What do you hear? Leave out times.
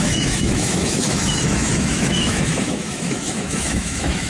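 Small steam tank locomotive pulling away with a brake van in tow. The wheels clatter over the rail joints as the brake van passes close by.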